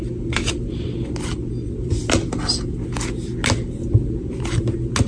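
Cardboard trading cards being handled, giving about five short light clicks and taps as cards are slid from the front of a stack to the back. A faint steady low hum runs underneath.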